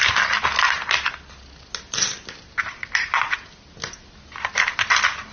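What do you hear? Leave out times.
Small steel mandrels and shafts from a rotary multi-grinder accessory kit clinking and rattling against each other and on a hard floor as they are handled and set down, in several bursts of sharp metallic clinks.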